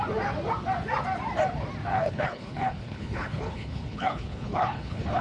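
Dogs barking and yipping repeatedly, several short barks a second, over a steady low background noise.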